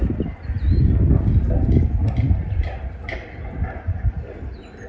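Soft rustling of twigs and roots, with a few light knocks, as a bare-root tree is lifted and set down into a freshly dug hole in soil.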